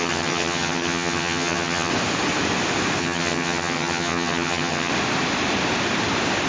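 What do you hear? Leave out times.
A rain-swollen creek in flood rushing down a rocky cascade and rapids: a loud, steady rush of white water.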